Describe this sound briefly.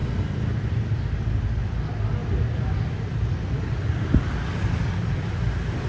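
Low, steady engine rumble of street traffic as a car and motor scooters pass close by.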